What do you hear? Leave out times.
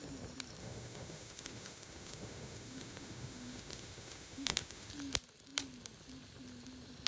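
Kindling and newspaper burning in a steel barbecue grill pan: a wood fire catching, with a steady hiss of flame and scattered sharp crackles and pops.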